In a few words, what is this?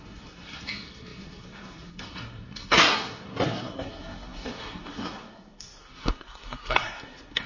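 door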